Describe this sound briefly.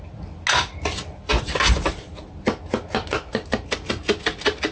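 Hand paper-crafting at a desk: a long run of quick, light tapping and scraping strokes on paper.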